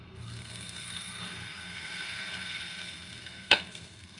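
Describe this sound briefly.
Butter-spread bread slices and melting butter sizzling on a hot tawa griddle.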